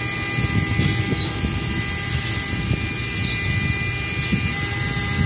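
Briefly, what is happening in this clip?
Steady machine drone with an uneven low rumble and a constant high hum over it.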